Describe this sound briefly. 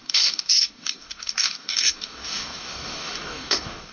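Metal tools and shock parts being handled at a workbench: a run of short, loud scrapes.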